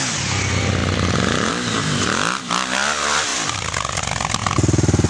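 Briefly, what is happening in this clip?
Motorcycle engines revving as the bikes pull away and ride past, the pitch sweeping up and down several times.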